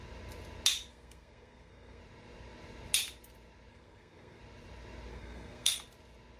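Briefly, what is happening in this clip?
Stone point being knapped.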